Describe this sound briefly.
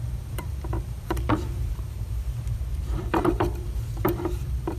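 Scattered light clicks and taps from a steel needle holder and a plastic model jaw being handled as a suture is placed and pulled through.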